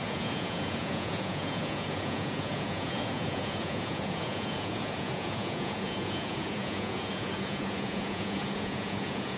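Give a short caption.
Codimag Viva 340 label printing press running steadily at speed: an even mechanical noise with a thin, steady high whine and a low hum that do not change.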